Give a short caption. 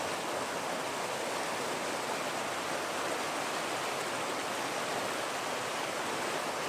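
Mountain creek rushing over rocks.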